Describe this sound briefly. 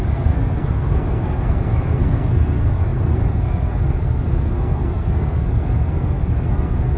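Road and wind noise heard inside a Tesla Model Y's cabin at speed, a steady low rumble.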